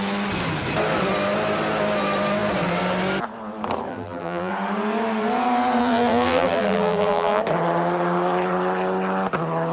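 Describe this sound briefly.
A race-car engine revving up and down, with abrupt cuts between takes.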